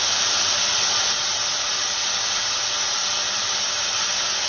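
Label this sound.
bandsaw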